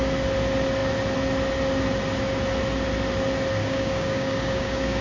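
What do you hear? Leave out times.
Doosan Puma V550-2SP CNC vertical turning center running under power: a steady whine over a low hum and machine noise.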